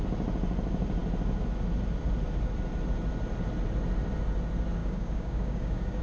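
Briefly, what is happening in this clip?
Helicopter in flight, heard from inside the cabin: a loud, steady rotor and engine noise with a strong low rumble and a few steady high-pitched whines.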